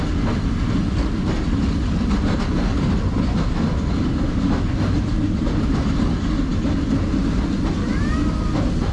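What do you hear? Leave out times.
Heritage electric tram running along its track: a steady loud rumble with repeated clicks of the wheels passing over rail joints.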